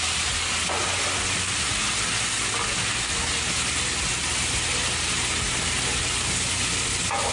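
Pasta cooking water sizzling in a hot iron pan of browned charque as it deglazes the pan, a steady loud hiss. A wooden spoon stirs and scrapes the pan bottom now and then, loosening the browned fond.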